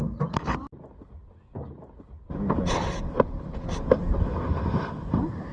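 Handling noise of fishing gear in a small boat: knocks and bumps as a rod and reel are picked up, with a few sharp clicks and a rustling stretch in the middle.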